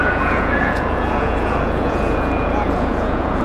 demonstrations, police chopper, with megaphone calling to people not to violate public order laws